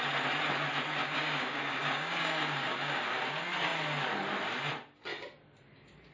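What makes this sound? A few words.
mixer grinder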